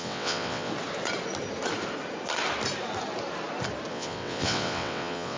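Badminton rackets striking a shuttlecock during a rally: a string of sharp, crisp hits over the murmur of an indoor arena, the loudest about two and a half and four and a half seconds in.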